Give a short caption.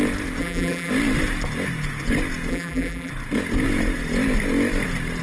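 Enduro motorcycle engine revving up and falling back again and again as it is ridden, heard from the rider's helmet camera, with scattered sharp knocks.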